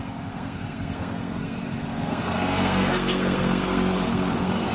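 Motor scooter engine running and growing louder from about halfway through as it draws near.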